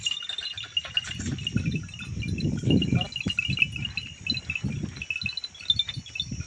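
Wind buffeting the microphone in irregular low gusts, loudest in the middle, over a steady, rapidly repeating high tinkling chirp.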